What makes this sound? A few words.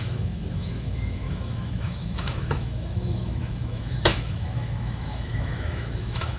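burpees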